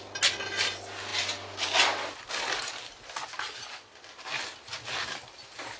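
Bellows pumping air into a bloomery furnace: rhythmic whooshing puffs, about two a second, growing weaker near the end.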